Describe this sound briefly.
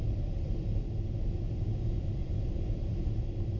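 Boeing 777-200 cabin noise in flight: a steady low rumble of engines and airflow heard from inside the passenger cabin, unchanging throughout.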